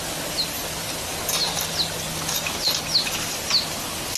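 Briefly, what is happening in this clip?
Bird chirping outdoors.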